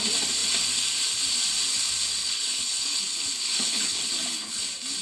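Yakisoba noodles sizzling and steaming in hot oil in a frying pan, with a splash of water just added, while chopsticks stir them. The hiss is steady, with a sharp click near the end.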